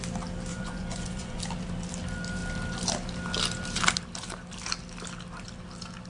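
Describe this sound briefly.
German Shepherd dog chewing and gnawing a piece of raw chicken, with wet smacking and sharp crunches of bone at irregular moments. A steady low hum runs underneath.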